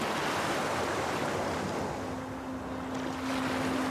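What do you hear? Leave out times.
Small waves washing onto a sandy beach.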